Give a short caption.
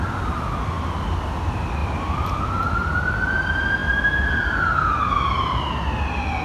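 Emergency vehicle siren.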